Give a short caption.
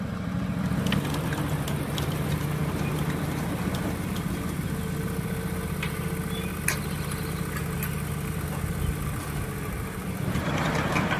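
A small engine running steadily at a low idle-like pace.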